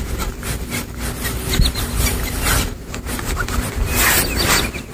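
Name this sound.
rustling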